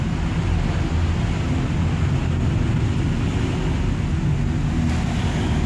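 Steady, loud rumbling noise with no clear tone or rhythm, heaviest in the low end.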